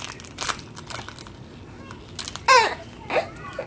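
Light clicks and crinkling from charred onion skins and a spoon being handled on a plate, with a young child's brief high-pitched vocal sound, falling in pitch, about two and a half seconds in.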